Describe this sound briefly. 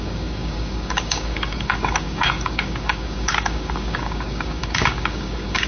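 Irregular light clicks and taps of metal parts being handled: a chainsaw kit piston and wrist pin being lined up on the connecting rod.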